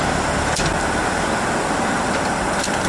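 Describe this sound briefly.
Steady low rumbling ambience around a derelict vehicle, broken by a handful of sharp knocks and clicks.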